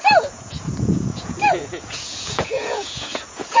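A shepherd-type protection dog inside a car gives two short, high barks at a man at its open door, with a sharp knock about two and a half seconds in.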